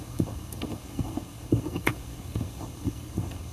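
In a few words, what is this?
pen writing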